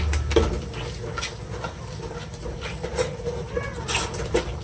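Metal spoon scraping and knocking against a cooking pot while a thick onion-tomato masala is stirred, in a series of short, irregular scrapes and clinks.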